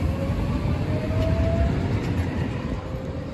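MBTA Green Line light-rail train passing with a loud low rumble and a thin whine that rises in pitch. The sound fades over the last second or so as the train moves away.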